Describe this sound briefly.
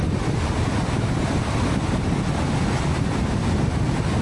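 Steady road and wind noise from a car driving at highway speed: an even, low rushing sound.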